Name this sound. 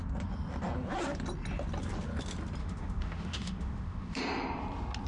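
cordless drill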